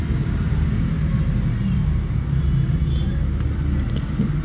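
Steady low background rumble, with a few faint short high chirps and a light tick or two near the end.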